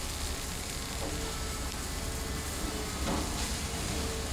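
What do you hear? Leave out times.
Volvo excavator's diesel engine running steadily under load while its bucket rips into a brick tenement wall, with masonry and rubble crashing down several times.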